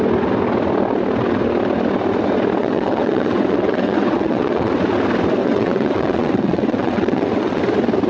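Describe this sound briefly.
Mil Mi-28 attack helicopter's rotor and turbine engine noise.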